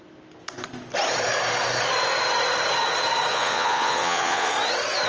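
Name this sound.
power tools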